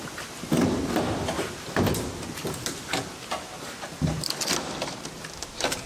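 Irregular knocks, clatters and rustles from handling a newly delivered sandblasting cabinet and its parts, with louder stretches about half a second in and again a little over one and a half seconds in.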